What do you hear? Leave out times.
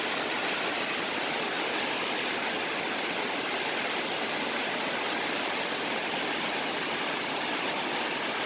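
A river's whitewater rapids rushing: a steady, even noise of running water that does not change.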